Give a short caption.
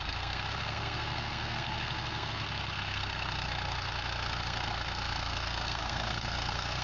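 Fiat 480 tractor's three-cylinder diesel engine running steadily under load while powering a wheat thresher.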